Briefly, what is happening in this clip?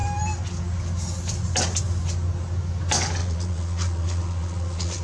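A steady low hum.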